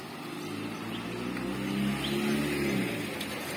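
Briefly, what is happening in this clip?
A motor vehicle's engine passing by on the street.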